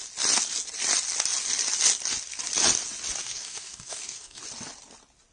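Bubble wrap crinkling as it is handled and cut open with scissors. The crinkling is irregular, loudest in the first three seconds, and dies away about five seconds in.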